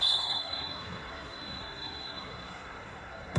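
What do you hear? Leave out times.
A ball thumping on a gym court, a few sharp hits with the hall's echo.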